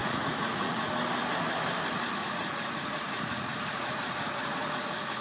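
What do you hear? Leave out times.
Ford E-350 van engine running at idle to power an Altec bucket truck's hydraulics while the boom retracts and folds down.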